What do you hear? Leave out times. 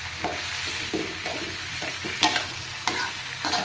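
A metal spatula scraping and tapping against a metal wok as vegetables are stir-fried, with a steady sizzle underneath.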